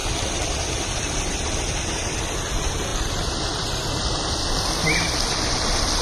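Steady outdoor background hiss with no clear single source, and one short chirp about five seconds in.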